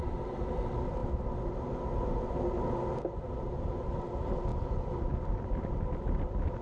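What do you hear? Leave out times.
Wind rumbling over the action camera's microphone as it rides at speed with a group of road bikes, mixed with steady tyre-on-tarmac road noise.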